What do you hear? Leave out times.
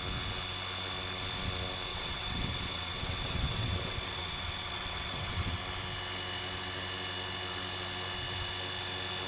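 A 450-size electric RC helicopter hovering steadily in place, giving a constant whine from its motor, gears and rotors.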